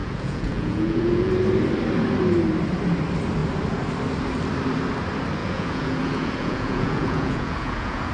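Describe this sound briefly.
Steady traffic on a wet multi-lane boulevard, cars passing with tyre hiss off the wet road.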